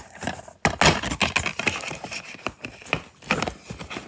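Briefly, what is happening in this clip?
Clear plastic DVD keep case handled and opened: rustling and scraping, with three sharp plastic clicks as the case and the disc inside are moved about.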